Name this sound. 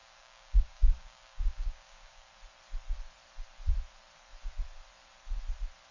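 footsteps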